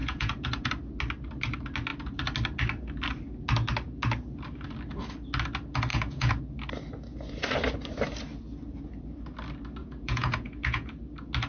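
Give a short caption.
Typing on a computer keyboard.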